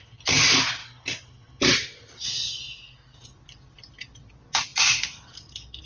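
Hard plastic toy fighter jets being handled: several clacks and knocks of plastic on plastic and on the tabletop, a brief rustle, then a run of light clicks.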